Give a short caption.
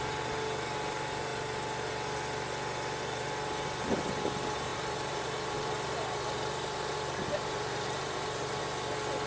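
The small engine on a 115 Platypus mobile home mover running at a steady, unchanging speed.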